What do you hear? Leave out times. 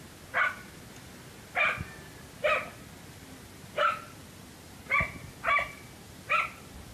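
A dog barking at a goose.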